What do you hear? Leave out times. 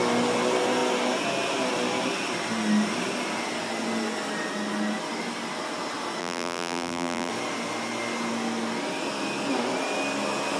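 Upright vacuum cleaner running over a rug, sucking up fine dirt and grit.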